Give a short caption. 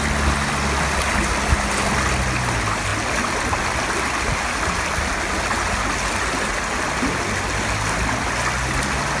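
Shallow stream running over a gravel bed, a steady rush of water.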